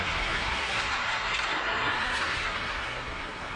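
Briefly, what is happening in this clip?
Ice hockey play on a rink: a steady scraping hiss of skates on the ice, broken by a few sharp knocks of stick, puck or boards.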